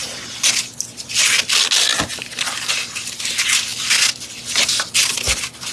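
Ribbon and cardstock rustling and scraping as a satin ribbon is pulled and wrapped around a card panel, in a series of short swishes with a couple of light taps.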